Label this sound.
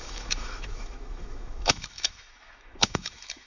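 shotgun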